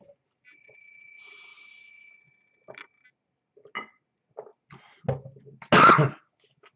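A man swallowing from a plastic drink bottle with small faint gulps, then coughing hard twice, the louder cough about five and a half seconds in and another near the end.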